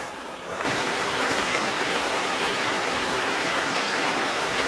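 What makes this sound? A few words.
river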